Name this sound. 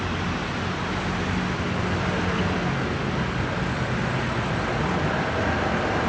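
vehicle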